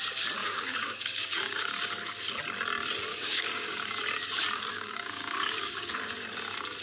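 Lion growling: a rough, continuous growl with no clear pauses.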